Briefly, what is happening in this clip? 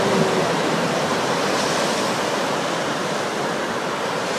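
Ocean surf breaking and washing up on a sandy beach: a steady rushing wash of waves.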